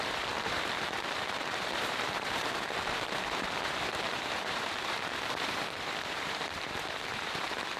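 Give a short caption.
Steady rain falling on a tarp and tent fabric overhead, heard from inside the tent. A few scattered knocks come through.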